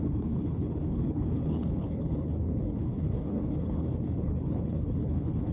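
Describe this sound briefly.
Cabin noise of a Boeing 737-800 in flight, heard inside the cabin by the window over the wing: the steady drone of its CFM56-7B turbofan engines and the airflow, with faint steady whines above it.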